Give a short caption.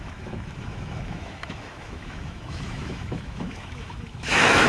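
Humpback whales blowing at the surface beside the boat.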